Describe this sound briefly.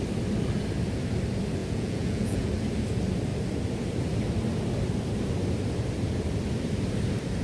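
Steady, low rushing outdoor noise at an even level, with no distinct events.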